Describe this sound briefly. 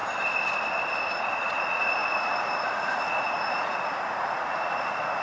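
Flexity Outlook streetcar's steel wheels squealing steadily as the car takes the tight curve of a turning loop, a high-pitched squeal over the rumble of the car rolling on the rails.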